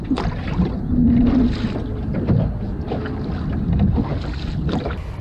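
Wind on the microphone and water against a small fishing boat, with a few sharp knocks.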